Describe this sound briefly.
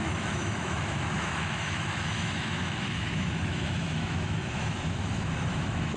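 Jet engines of a taxiing Boeing 737 airliner running at low taxi thrust close by: a steady, loud rushing noise with a low drone underneath.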